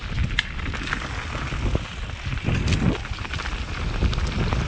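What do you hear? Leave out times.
Wind buffeting the microphone over the low rumble and rattle of a mountain bike riding fast down a rough dirt trail, with a few sharp knocks from bumps.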